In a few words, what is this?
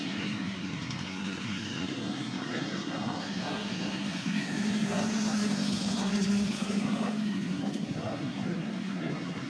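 car engine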